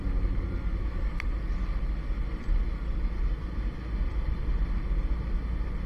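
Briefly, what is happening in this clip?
Motorcycle riding along, its engine running under a steady low rumble of wind on the microphone.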